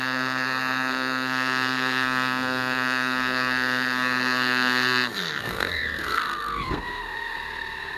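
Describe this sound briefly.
Electric motor and propeller of a Flite Test Nutball foam RC plane in flight, heard from on board.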